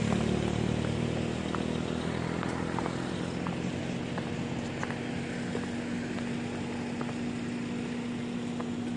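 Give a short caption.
A motor vehicle driving past on a road.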